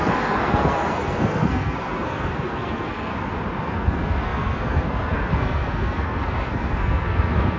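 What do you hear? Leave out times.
Boeing 737 jet airliner on low final approach.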